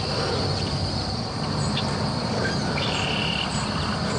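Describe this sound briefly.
Insect chorus.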